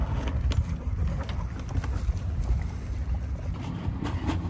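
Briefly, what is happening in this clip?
A pack of dogs milling about and panting, with scattered clicks and taps over a steady low rumble.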